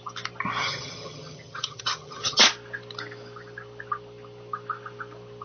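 Paintbrush dabbing and brushing wet paint onto the painting. There is a soft scraping stroke about half a second in, a sharper tap near the middle, then a run of small soft dabs. A steady low hum runs underneath.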